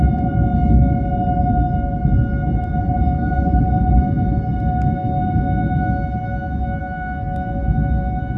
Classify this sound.
Soundscapes > Nature